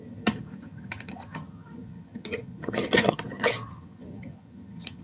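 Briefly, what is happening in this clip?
Small metal clicks and clinks of brass lock pins and tweezers being handled while key pins are loaded back into a pin-tumbler lock cylinder, coming in scattered clusters.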